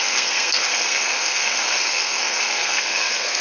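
Hojaldra dough frying in hot oil in a pan, a steady sizzle. A metal utensil clicks against the pan right at the start and again about half a second in.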